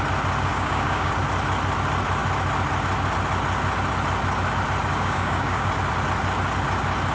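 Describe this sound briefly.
Milwaukee impact wrench with a 29 mm socket hammering steadily and without letup on a nut of a truck's lower shock mount bracket: the rapid, even rattle of an impact gun working at a tight nut that has not yet broken free.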